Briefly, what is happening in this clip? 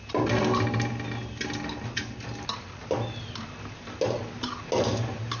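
A metal spoon scraping and clinking against a glass jar and an aluminium pot as thick paste is spooned out, with scattered sharp knocks.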